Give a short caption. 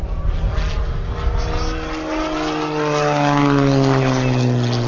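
Single-engine propeller aerobatic plane passing close.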